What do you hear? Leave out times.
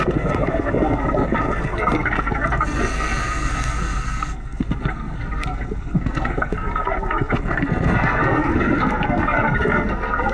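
Underwater scuba breathing through a regulator.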